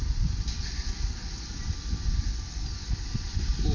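Wind buffeting the camera's microphone: an uneven low rumble that rises and falls throughout.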